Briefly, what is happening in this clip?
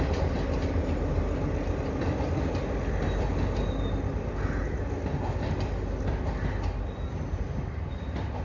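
Diesel passenger train passing at close range.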